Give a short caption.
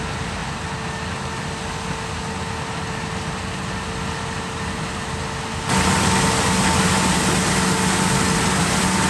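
Combine harvesters at work in a canola crop: engine and threshing machinery running with a steady drone and several held tones.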